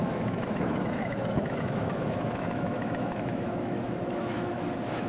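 Steady machinery drone from the CNC router setup, carrying a steady hum tone, with one sharp click about one and a half seconds in.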